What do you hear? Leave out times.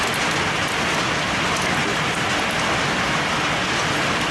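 Heavy rain mixed with hail pelting a concrete ledge and leaves: a steady, dense hiss full of small rapid impact clicks, unbroken throughout.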